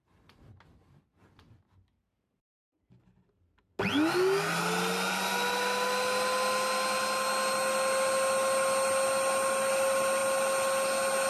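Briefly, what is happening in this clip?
A few faint clicks.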